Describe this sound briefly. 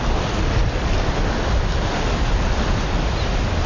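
Wind buffeting the microphone over the steady wash of ocean surf, a dense rushing noise heaviest in the low end.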